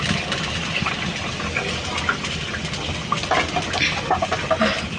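Thin fish-and-potato curry boiling in a metal karahi over a wood-fired clay stove: steady bubbling with scattered small pops and ticks, more of them a few seconds in.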